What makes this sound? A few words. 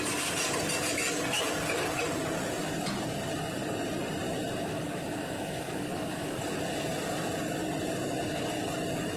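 heavy machinery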